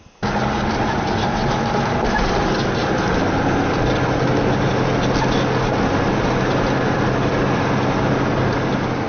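Toyota Land Cruiser HDJ80's turbo-diesel straight-six running steadily under way, heard from inside the cabin, with many short clicks and clatters from the body and loose gear as it drives over a rough stony track. The sound starts suddenly just under half a second in.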